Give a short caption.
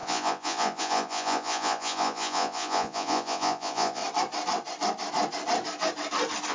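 Restored hand saw cutting a wooden block clamped in a bench vise, in quick back-and-forth strokes.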